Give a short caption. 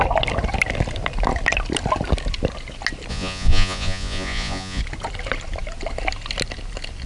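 Pond water sloshing and splashing around a camera held at and just below the surface, with scattered sharp clicks and knocks.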